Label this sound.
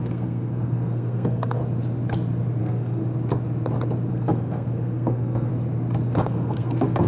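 playing cards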